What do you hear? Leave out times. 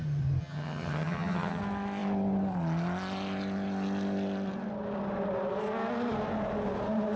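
Rally cars driven flat out, one after another: engines revving high and dropping again with each gear change and lift, over and over, with tyres skidding on the loose surface.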